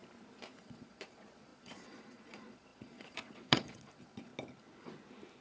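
Table knife cutting a firm block of compressed figs and almonds on a ceramic plate, the blade clicking against the plate. A few scattered light clicks, with a sharper clink a little past the middle and another just before the end.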